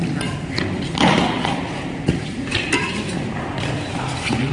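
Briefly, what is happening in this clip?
Badminton rally.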